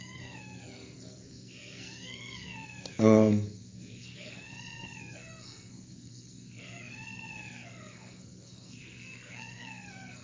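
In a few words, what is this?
cat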